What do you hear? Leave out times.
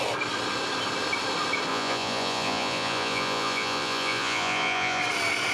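Huina RC toy excavator's small electric gear motors whirring as the upper body slews round on its tracks, a steady gritty grinding.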